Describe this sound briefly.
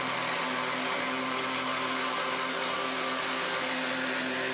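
Bad Boy zero-turn ride-on mower running steadily under load while mowing, with an even engine drone.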